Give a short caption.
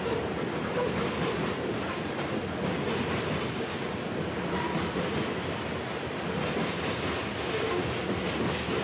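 Covered hopper cars of a freight grain train rolling past at steady speed: steel wheels clicking over the rail joints over a continuous rumble, with brief faint wheel squeals now and then.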